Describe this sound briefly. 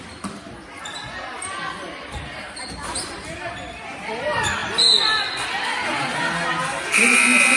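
A basketball dribbling and bouncing on a hardwood gym floor, with spectators' chatter and players' calls echoing in a large gym.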